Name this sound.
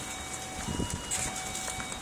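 bicycle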